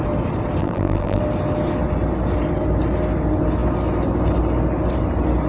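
Mercedes-Benz Actros 2040 truck cruising in top gear (8th high), heard inside the cab. It makes a steady low drone of engine and road rumble with a faint steady hum.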